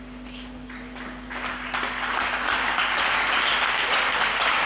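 A congregation clapping and applauding. It builds up from about one and a half seconds in into dense, sustained applause.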